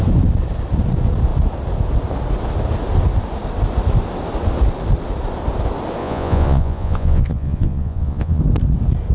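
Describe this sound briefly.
Wind rushing through bare treetops, with wind buffeting the microphone.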